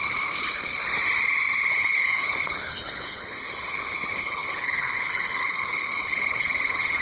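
A chorus of frogs calling steadily from the pond, many voices overlapping into a continuous trilling din. It swells louder about a second in and eases off again a second later.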